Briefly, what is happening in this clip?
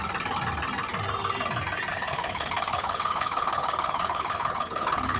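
Engine noise, a vehicle motor running steadily.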